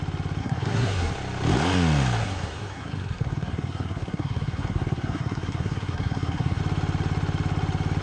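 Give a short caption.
BMW R1250R's 1254 cc boxer twin idling steadily.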